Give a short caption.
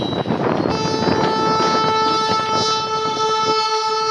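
Electric locomotive's horn sounding one long blast as the WAP-7-hauled passenger train runs in at speed, its pitch dropping as the engine passes, over the steady rumble and clatter of train wheels on the rails.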